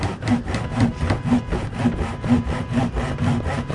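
Hand saw cutting wood in quick, even back-and-forth strokes, about two a second.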